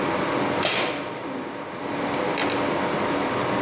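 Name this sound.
cutlery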